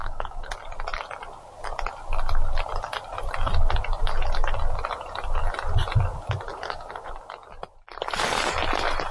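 Rain pattering on a tarp shelter overhead, a dense, irregular crackle of drops. After a brief gap near the end it is denser and louder.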